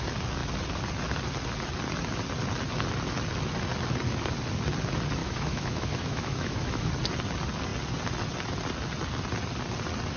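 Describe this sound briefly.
Steady rush of turbulent stormwater churning up through a flooded retention pond as it overflows.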